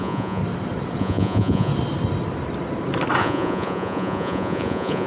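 Vsett 10+ dual-hub-motor electric scooter rolling slowly over concrete sidewalk: steady tyre and road rumble with a faint steady whine, a couple of knocks about one and a half seconds in and a short hiss past the halfway point.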